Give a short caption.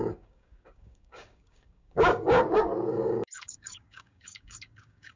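Dogs barking in sharp loud barks.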